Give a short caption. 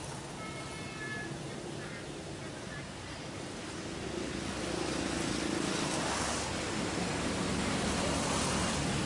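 Road traffic.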